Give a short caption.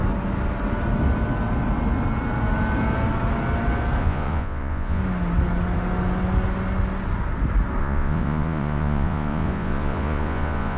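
Mazda RX-8's twin-rotor Renesis rotary engine pulling hard at high revs under acceleration. Its pitch climbs in long stretches and drops back briefly several times.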